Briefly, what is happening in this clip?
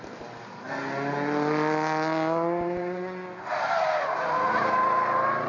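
Rally cars driven hard one after another through tight turns: engines revving up and dropping back again and again as they change gear, with tyres squealing.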